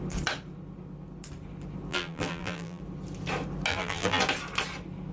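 Outer plastic jacket of an RG6 coaxial cable being cut with a utility knife and stripped off the foil and braid shield: irregular short scrapes and rustles, over a steady low hum.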